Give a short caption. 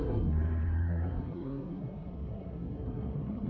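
Sports car engine heard from inside the cabin under track driving.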